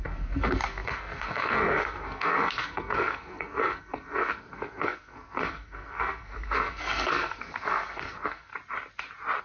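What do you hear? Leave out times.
Loose scented powder squeezed and crunched in gloved hands, giving a dense run of irregular soft crunches and squeaks.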